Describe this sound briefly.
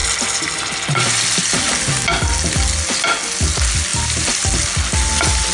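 Butter sizzling as it goes into hot melted caramel sugar in a nonstick pan, starting suddenly and hissing steadily while a metal spoon stirs it, with about four sharp clicks of the spoon against the pan.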